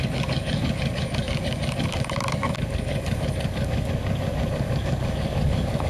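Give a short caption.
A small engine running steadily with a fast, even pulse.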